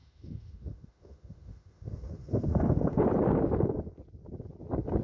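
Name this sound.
wind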